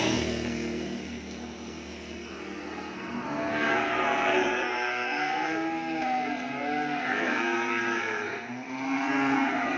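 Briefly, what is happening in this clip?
Cattle mooing repeatedly, several long drawn-out calls, some overlapping.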